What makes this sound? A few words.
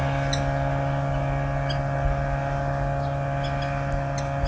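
engine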